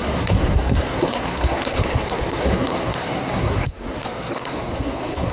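Steady rush of a fast-flowing creek, with sharp, irregular pops and crackles from a small twig campfire. The sound cuts out for an instant about three and a half seconds in, then resumes.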